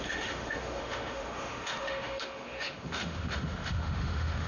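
Scattered light clicks and ticks over a faint low hum, with a thin steady tone that stops about two and a half seconds in. Near the end a rushing machine-and-wind noise swells up.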